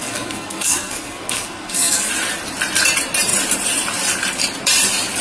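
A steel fork tossing crisp fried tortilla chips in a stainless steel bowl: irregular scraping and light clinking of fork on bowl with the rustle of the chips, and a sharper clink about a second in and again near the end.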